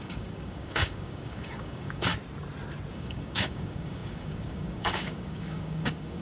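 A short hand shovel striking and scraping into packed earth, digging: six sharp strikes at a steady pace, about one every second and a half, the last one fainter.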